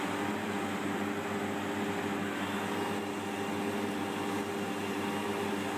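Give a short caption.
Asphalt paver's diesel engine running steadily under load, heard up close from the operator's platform: a loud, even drone with a constant pitch.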